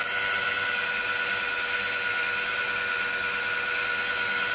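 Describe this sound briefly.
Makita 9237C electric rotary polisher running at a steady speed with a constant whine, buffing sanding marks out of plastic with cutting compound.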